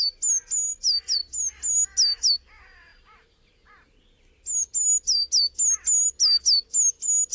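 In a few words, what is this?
bird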